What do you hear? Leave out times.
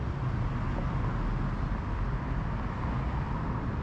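Road traffic on a city street: cars passing, a steady hum of engines and tyres.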